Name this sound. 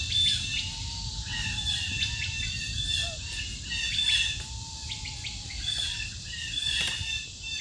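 birds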